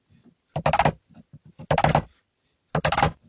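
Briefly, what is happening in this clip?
Hand chisel paring out the recess for a door latch striking plate in a poplar door jamb, scraping across the wood.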